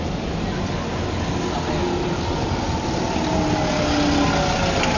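Street traffic with a double-decker bus's engine running close by: a steady low rumble, with a faint whine sliding slowly down in pitch in the second half.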